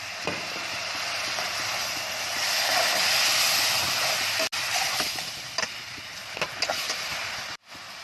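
Water hitting hot oil in a steel pot of frying onion masala, sizzling and hissing as it turns to steam, swelling to its peak about two and a half to three and a half seconds in and then settling to a steady sizzle. A few short scrapes and knocks of a metal spatula against the pot come near the end.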